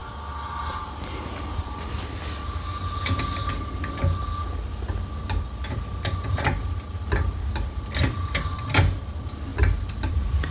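General Electric Monitor Top (DRA2) refrigerator running with a steady low hum and a faint whine. From about three seconds in, irregular light clicks and ticks sound over it.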